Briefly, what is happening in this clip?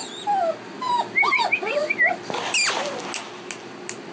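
Young Keeshond puppies giving many short, high yips and whines, each one falling in pitch, in scattered bouts. Sharp clicks and knocks come in between.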